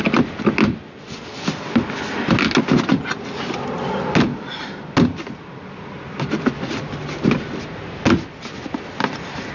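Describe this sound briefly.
Hard plastic underbody panel being handled and pushed into place under a car: irregular sharp clicks and knocks of plastic.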